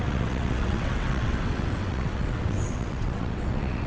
Cl., Medellín, El Poblado, Medellín, Antioquia, Colombia - Entre dos unidades
Se aprecian los sonidos de los vehículos que suben y bajan la loma
además de los pasos de algunas personas y algunas voces.
1 September 2022, ~06:00